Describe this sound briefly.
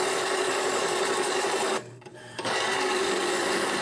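A drill press with a countersink bit cutting into a steel plate, a loud steady grind with a ringing tone in it, broken by two short pauses.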